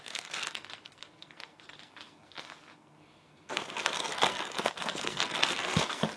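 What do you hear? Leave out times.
Clear plastic bags crinkling as a hand rummages through them inside a cardboard parcel.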